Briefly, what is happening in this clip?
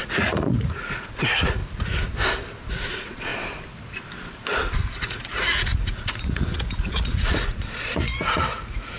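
Irregular knocks and thumps on a plastic fishing kayak and water splashing beside it as a large chain pickerel is played on a rod and reel.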